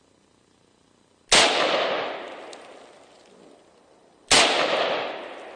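Two gunshots about three seconds apart, each a sharp crack followed by a long echo that dies away over a couple of seconds.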